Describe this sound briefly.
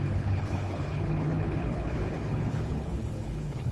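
Bhatura dough frying in hot oil in an aluminium kadhai.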